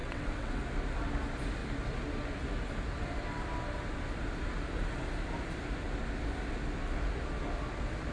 New Taipei City Government, Taiwan - Wedding restaurant entrance
Wedding restaurant entrance, Binaural recordings, Sony Pcm d50+ Soundman OKM II
Banqiao District, New Taipei City, Taiwan, October 2013